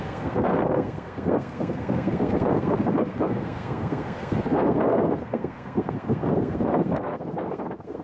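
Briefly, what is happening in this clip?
Wind buffeting the microphone.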